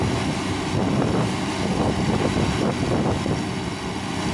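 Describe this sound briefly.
Cummins L10 turbo diesel engine of a bucket truck running steadily with the PTO engaged, powering the boom hydraulics.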